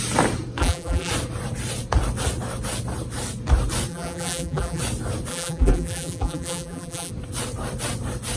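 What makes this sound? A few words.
dough rolling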